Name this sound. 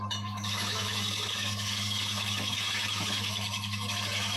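woodworking machine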